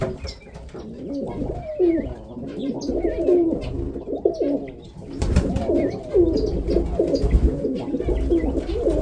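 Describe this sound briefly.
Many domestic pigeons and doves cooing continuously over one another, with faint chirps of small birds above them and a couple of sharp knocks.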